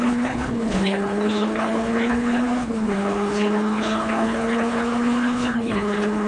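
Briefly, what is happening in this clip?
Renault Clio N3 rally car's four-cylinder engine, heard from inside the cabin, running hard at high revs.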